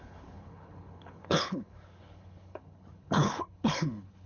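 A person coughing three times after a hit of smoke from a small glass bubbler: one cough about a second in, then two close together near the end.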